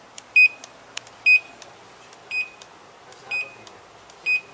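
Champtek V-1010BT handheld Bluetooth barcode scanner giving short, high good-read beeps about once a second, five in all, each marking a barcode successfully scanned. The beeps grow fainter toward the end.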